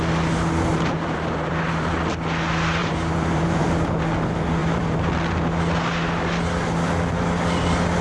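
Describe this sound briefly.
Jet ski engine running steadily at cruising speed, with water rushing past the hull and wind buffeting the microphone.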